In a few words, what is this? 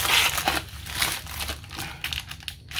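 packaging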